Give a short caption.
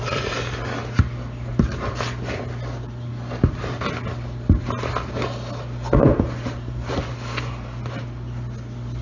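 Measuring cup scooping and scraping through flour in a bowl.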